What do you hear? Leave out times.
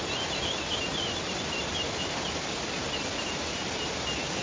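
Steady, even rushing outdoor noise, like running water or wind.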